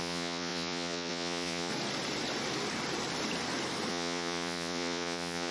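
A small stream flowing steadily, a constant even wash of running water.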